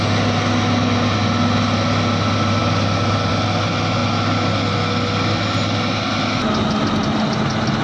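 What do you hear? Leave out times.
Claas Jaguar 870 self-propelled forage harvester running under load while chopping maize.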